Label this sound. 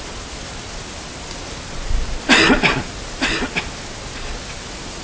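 cough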